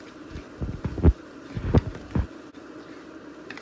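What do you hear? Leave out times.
Spatula stirring and scraping fried rice in a nonstick frying pan.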